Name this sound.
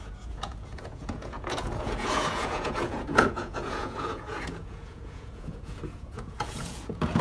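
paper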